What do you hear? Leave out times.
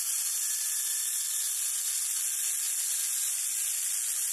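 Electric angle grinder fitted with a chainsaw adapter, its chain cutting through a log.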